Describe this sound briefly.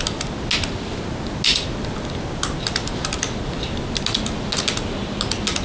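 Typing on a computer keyboard: irregular keystrokes, two of them clearly louder than the rest.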